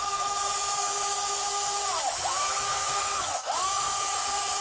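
Small electric gear motor of an RC excavator's cab-rotation drive running with a steady high whine. The whine drops away and winds back up twice, about two seconds in and again about a second and a half later, as the motor stops and restarts.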